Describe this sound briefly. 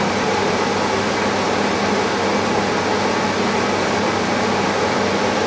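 Variable-speed blower running steadily at full speed: a constant rush of air over a low, steady hum.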